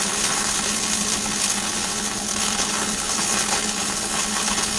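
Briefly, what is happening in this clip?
Electric arc welding on steel.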